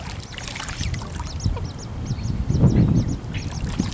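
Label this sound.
waterbird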